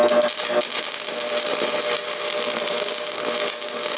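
Stick (shielded metal arc) welding arc tack-welding a steel pipe to a flange. It strikes abruptly with a brief tone, then crackles steadily.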